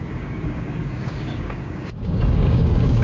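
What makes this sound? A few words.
car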